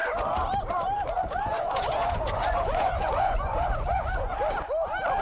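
A chorus of ape-like hoots and shrieks from several voices at once: rapid overlapping calls, each rising and falling in pitch, with no letup, over a low rumble.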